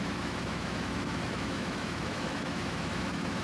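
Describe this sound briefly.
KAI CC 201 diesel-electric locomotive running steadily as it comes slowly into the station: a low, steady engine hum under a dense rushing noise.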